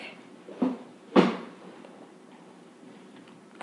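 Knocks and thumps of a person reaching for and handling things at a table: a knock at the start, another just before a second in, the loudest thump about one and a half seconds in, and a small click near the end.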